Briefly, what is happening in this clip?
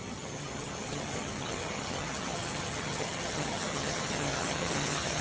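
Steady rushing noise of a fast flood torrent.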